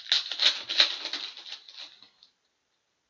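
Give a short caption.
Foil wrapper of a Synergy hockey card pack crinkling and tearing as it is ripped open and the cards are pulled out.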